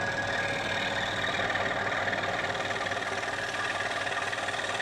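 Scroll saw running steadily, its reciprocating blade cutting through a plywood jigsaw-puzzle blank, with a constant motor hum under the cutting noise.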